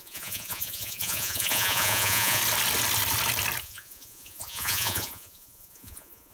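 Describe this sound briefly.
Long egg-crate foam sponge, wet with water and dish detergent, pressed and rolled by hand in a plastic tub: soft wet squelching and crackling of the foam.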